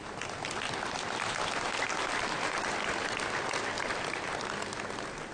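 A church congregation applauding, many hands clapping together: it swells quickly about half a second in and then dies away near the end.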